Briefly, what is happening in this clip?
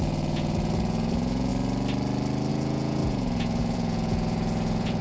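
Turbocharged LS V8 in a Pontiac Trans Am WS6 running while the car is driven on the road.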